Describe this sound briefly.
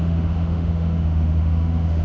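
Diesel engine of a heavy earthmoving machine running steadily under load.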